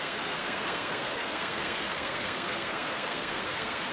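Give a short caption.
Heavy rain mixed with hail pouring down, a loud steady hiss that never lets up.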